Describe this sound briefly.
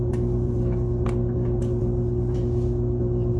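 Eating with the hands: scattered faint mouth clicks and smacks from chewing and licking fingers, over a steady low hum.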